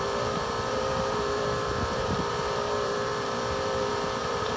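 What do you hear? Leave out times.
Carrier central air conditioner's outdoor unit running with a loud, steady mechanical drone and several held tones from the compressor, as though it would come apart. The sound is thought by the uploader to be refrigerant slugging (liquid reaching the compressor) or the motor running backward after a power outage.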